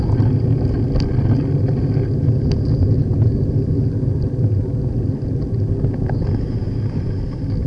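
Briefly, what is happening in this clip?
Carrera CX bicycle riding on the road, heard through a handlebar-mounted camera: a steady low rumble of tyres and frame vibration, with scattered small clicks and knocks from bumps in the surface.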